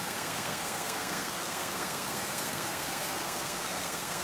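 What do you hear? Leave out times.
Steady rain falling: an even, unchanging hiss of many drops.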